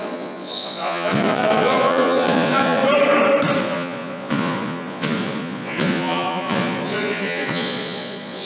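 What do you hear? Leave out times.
A basketball bouncing on a wooden sports-hall floor during a game, with players' voices and the reverberation of a large hall.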